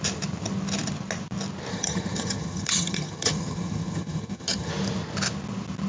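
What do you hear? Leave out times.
Scissors snipping.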